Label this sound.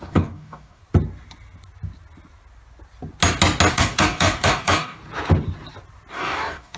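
hammer and chisel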